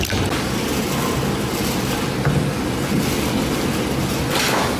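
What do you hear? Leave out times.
Beef broth being poured into a small ceramic bowl: liquid splashing and trickling.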